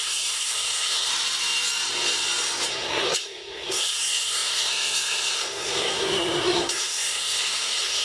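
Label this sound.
table saw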